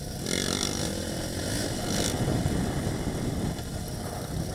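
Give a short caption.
Engine of an off-road vehicle running as it rides a gravel trail, with the engines of the quads ahead.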